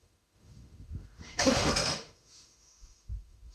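Liquid yeast mixture poured and scraped out of a glass bowl into a stainless-steel mixing bowl of flour. There is a short loud rush of noise about one and a half seconds in and a low thump near the end.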